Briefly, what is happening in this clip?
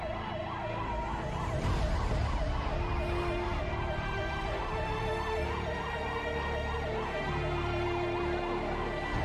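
Emergency vehicle siren in a fast yelp.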